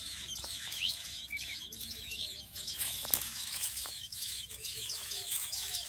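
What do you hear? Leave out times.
Common tailorbird nestlings giving many thin, high-pitched begging cheeps in quick, overlapping succession.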